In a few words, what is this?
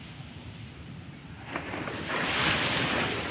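ocean waves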